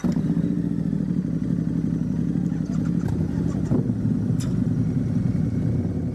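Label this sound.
motorcycle engine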